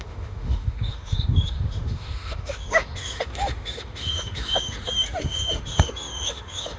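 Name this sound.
dog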